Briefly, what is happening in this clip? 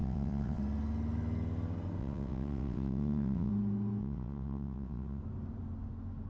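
Car engine accelerating from a standstill.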